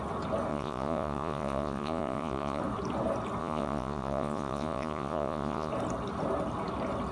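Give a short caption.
GE dishwasher running mid-cycle: a steady rush of water spraying and sloshing inside the tub, with a faint regular pulsing in it.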